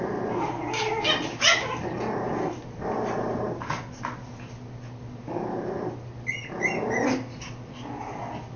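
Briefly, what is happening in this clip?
Several small puppies play-fighting.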